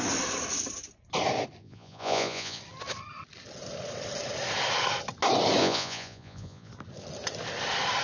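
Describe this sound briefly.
A flock of chickens clucking while they peck at feed.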